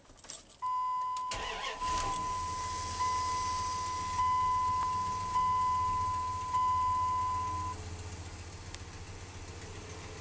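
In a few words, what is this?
truck engine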